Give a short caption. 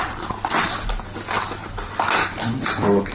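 Sturdy plastic and card packaging being pried open by hand: a handful of sharp snaps and clicks with crinkling between them.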